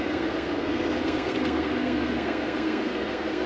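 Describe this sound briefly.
Cabin noise of a VMZ-5298-20 trolleybus on the move: a steady hum and rumble.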